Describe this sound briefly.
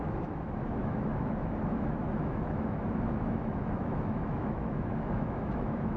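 Steady cabin roar of a Boeing 777-300ER in cruise: engine and airflow noise heard from inside the cabin, with two brief dips in level.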